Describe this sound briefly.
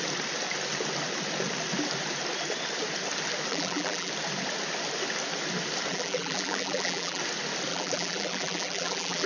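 Small woodland stream running over rocks in a shallow riffle: a steady, even rush of water.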